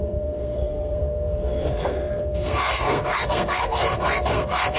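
A finger rubbing quickly back and forth over a grimy metal data plate, about four scrubbing strokes a second, starting a little past halfway through, trying to rub off dirt that makes the plate unreadable.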